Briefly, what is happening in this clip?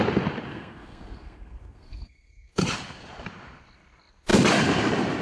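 4-inch canister firework shells firing and bursting.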